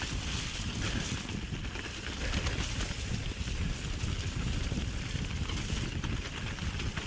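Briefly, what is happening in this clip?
Steady wind buffeting the microphone over a constant low rumble, without a break.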